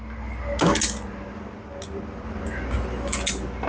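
Hand wire stripper clicking and snipping on a wire: a sharp snip just under a second in, a couple more a little after three seconds, and the loudest right at the end.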